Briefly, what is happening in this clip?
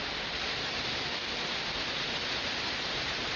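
Steady hiss of heavy monsoon rain mixed with traffic on a wet, flooded road: tyres swishing through water and engines running.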